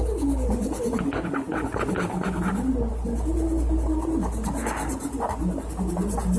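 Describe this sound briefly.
Felt-tip marker scribbling back and forth on paper, colouring in an area with quick, irregular scratchy strokes over a steady low hum.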